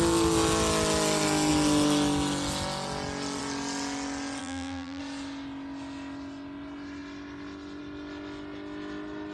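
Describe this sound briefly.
Saito FG-90R3 three-cylinder radial four-stroke petrol engine running steadily on a large radio-controlled F4U Corsair model in flight.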